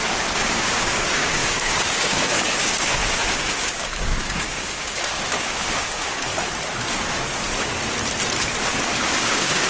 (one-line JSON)
{"title": "龍蝦洞, Hsiao Liouciou Island - Chicken and waves", "date": "2014-11-01 15:52:00", "description": "Chicken sounds, On the coast, Sound of the waves\nZoom H6 XY", "latitude": "22.35", "longitude": "120.39", "altitude": "6", "timezone": "Asia/Taipei"}